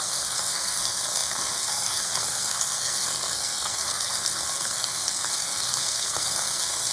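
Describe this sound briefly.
Breaded chicken pieces deep-frying in hot oil in a pan: a steady, dense sizzle and crackle of bubbling oil.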